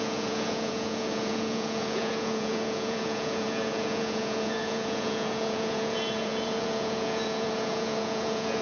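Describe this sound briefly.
Giddings & Lewis PC40 CNC table-type horizontal boring machine running under power: a steady machine hum with a constant whine over a noisy rush, unchanging.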